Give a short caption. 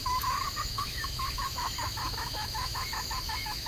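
Red junglefowl calling: two long runs of rapid, pulsed clucking calls, each opening with a rising note.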